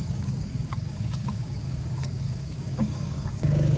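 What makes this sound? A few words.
vehicle engine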